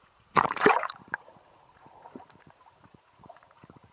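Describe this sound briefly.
Seawater splashing over a waterproof camera as it goes under.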